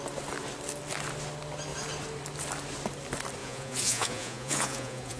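Footsteps of a person and a dog walking on a forest path covered in dry leaf litter and twigs: irregular crackles and snaps, with a faint steady low hum underneath.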